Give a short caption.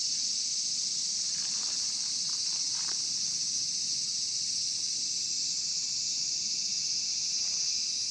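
A loud, steady, high-pitched insect chorus.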